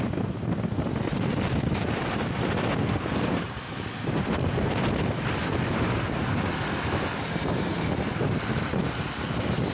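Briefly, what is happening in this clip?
Wind buffeting a phone's microphone in uneven gusts, over the steady sound of street traffic passing.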